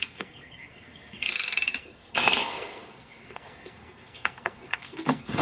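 Socket ratchet clicking in three quick bursts, with quieter stretches between, as it loosens a transmission drain plug.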